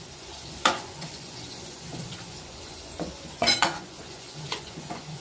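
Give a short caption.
Puran poli being rolled out with a wooden rolling pin on a round rolling board.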